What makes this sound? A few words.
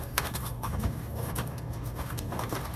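horse hooves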